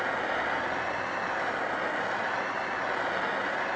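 Bernzomatic propane torch on a 1-pound bottle burning with a steady, even rushing noise as its flame scorches a pine board dark.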